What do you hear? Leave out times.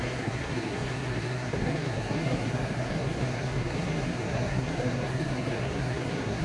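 Mobile crane's diesel engine running steadily.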